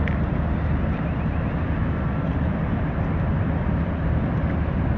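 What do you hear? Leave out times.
Steady low rumble of distant road traffic and the city below.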